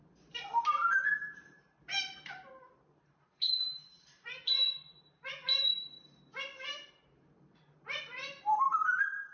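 African grey parrot talking in mimicked human words, such as "here you go" and "treat treat", in a string of separate calls. Three short high whistled notes come about three and a half to five and a half seconds in, and rising whistled glides come near the start and near the end.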